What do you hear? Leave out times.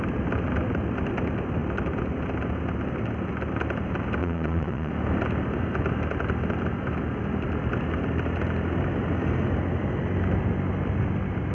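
Motorised two-wheeler running steadily at road speed: a constant engine hum with a steady rush of road and wind noise over it.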